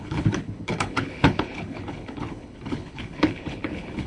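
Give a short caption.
Torx T15 screwdriver driving the heatsink-fan screws back into a desktop PC's processor cooler: a run of small, irregular clicks and scrapes of the driver and screws.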